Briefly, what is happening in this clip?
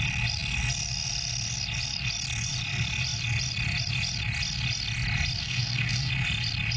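Kingfisher nestlings in the nest burrow. First a thin, high whine held in long notes.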